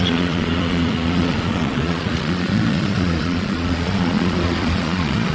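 A steady low mechanical hum, like an engine running at a distance, over an even background noise, with no distinct knocks or clanks.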